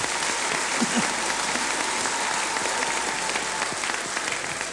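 Large congregation applauding, a dense steady clapping that begins to die down near the end.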